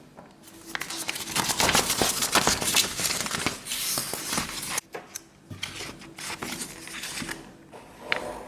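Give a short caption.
A4 printer paper being handled and folded by hand: scattered crinkles and crisp creasing strokes.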